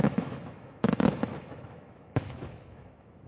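Daytime fireworks display: aerial shells bursting overhead, three loud bangs about a second apart, each a cluster of quick cracks, the last one short and sharp, followed by a fading rumble.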